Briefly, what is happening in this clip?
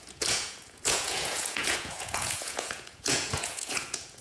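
Hands squeezing, pressing and folding glossy slime mixed with small foam beads: irregular wet crackling and sharp air-pocket pops, with two short pauses.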